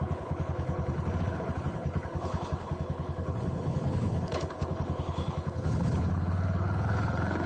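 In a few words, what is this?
motorcycle engine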